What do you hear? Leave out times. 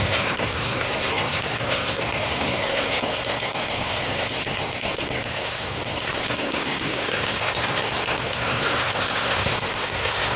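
N-gauge model electric train running across a model truss bridge: a dense stream of rapid clicks from its wheels on the track joints.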